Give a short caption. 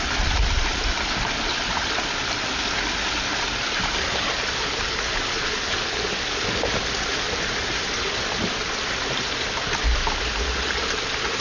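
Steady sound of running water.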